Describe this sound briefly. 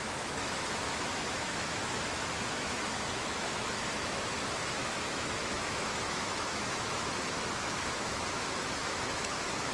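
Shallow rocky stream rushing over boulders and small cascades, a steady, unbroken water noise.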